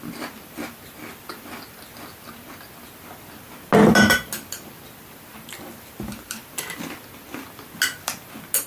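Metal chopsticks clicking and scraping against a bowl, with quiet chewing. A little before halfway there is one louder clatter with a dull thud, as the bowl is set down on the table. A few sharp clicks follow near the end.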